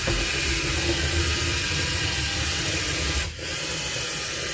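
Steady hiss with a low hum underneath, and a faint whir from the LEGO EV3 robot's motors as it drives. The hiss drops out briefly about three and a half seconds in.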